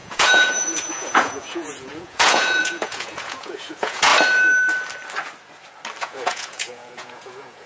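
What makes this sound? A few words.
gunshot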